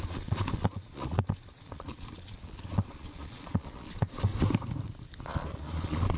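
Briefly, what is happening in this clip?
Irregular knocks and scuffs over a steady low rumble, a dozen or more sharp strikes at uneven spacing.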